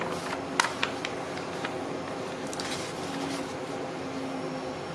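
Paper pages of a notebook being turned by hand: a few sharp paper clicks in the first two seconds and a short rustle about three seconds in, over a steady low background hum.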